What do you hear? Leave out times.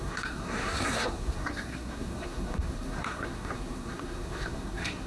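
Close-up chewing of soft red-braised pork belly with the mouth closed: scattered small wet clicks and smacks at an uneven pace.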